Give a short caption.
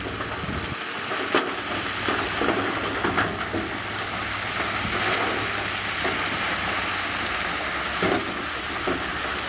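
Diesel engine of heavy earthmoving equipment running under load.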